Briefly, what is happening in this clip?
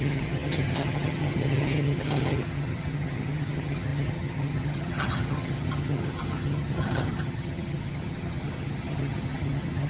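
Heavy diesel engines running steadily.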